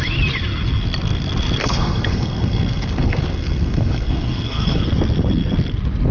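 Wind rumbling on the microphone over water lapping against a plastic kayak hull, with a few light knocks and splashes.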